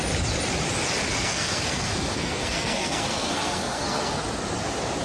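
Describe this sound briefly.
Sea waves breaking and washing up the beach.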